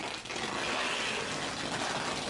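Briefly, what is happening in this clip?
Duct tape being pulled off the roll in long strips and wrapped around a person, a continuous fast crackling rip.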